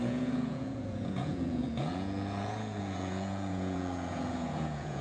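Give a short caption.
Modified off-road 4x4's engine revving hard in repeated surges, pitch rising and falling several times as the truck claws through deep mud.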